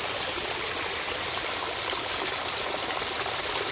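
Hot spring water rushing and splashing steadily over rocks.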